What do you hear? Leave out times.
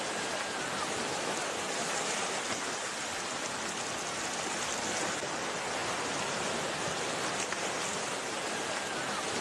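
Water surface churned by a dense school of mullet: a steady hiss of countless small splashes, like heavy rain on water.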